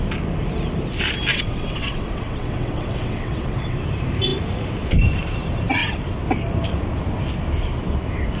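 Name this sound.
ambience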